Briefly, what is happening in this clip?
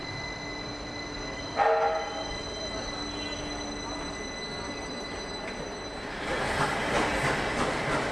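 A passenger train running along the platform, with a continuous steady high whine and squealing wheels and the clatter of wheels on the rails.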